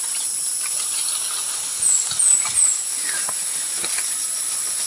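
A small bird gives three quick, high chirps, each falling in pitch, about two seconds in, over a steady high hiss. A couple of light clicks follow soon after.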